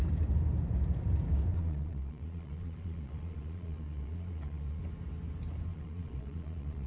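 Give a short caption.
Cabin noise of an Airbus A350-900 on its landing roll: a loud, steady low rumble of engines and wheels on the runway, with some rattling.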